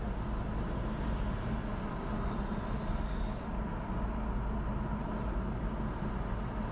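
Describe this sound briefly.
Steady road and engine noise from inside a moving car, with a constant low rumble from tyres and engine and the wash of traffic around it.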